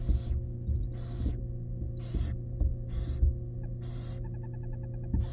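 Barn owl nestlings' begging hisses, repeated about once a second, each a short breathy rasp, over a steady electrical hum. A brief rapid ticking chatter comes near the end.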